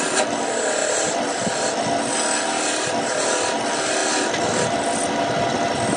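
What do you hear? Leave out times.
Wood lathe spinning a vase-shaped blank while a hand-held turning tool cuts it: a steady scraping hiss of the steel peeling shavings off the wood over a constant machine hum. The cutting hiss eases briefly a few times.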